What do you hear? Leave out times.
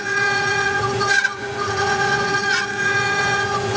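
HG-1325 CNC router's spindle whining steadily as its bit carves wood.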